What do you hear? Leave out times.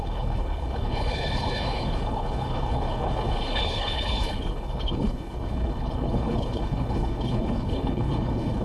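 Cessna 172's piston engine and propeller droning steadily at low power, heard from inside the cabin, as the plane comes in to land.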